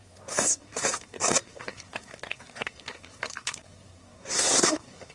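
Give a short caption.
Close-miked eating of spicy instant noodles and chewy rice cakes with melted cheese.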